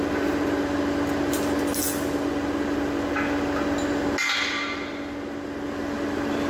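Steel hand tools clinking as a smithing chisel is picked up, then one loud sharp metallic clank with a short ring about four and a half seconds in. Under it runs a steady machine hum that drops away at the clank and comes back near the end.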